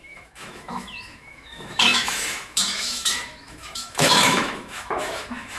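Metal cooking pots and utensils clattering and scraping as they are handled and set down, in a few separate knocks with the loudest about four seconds in.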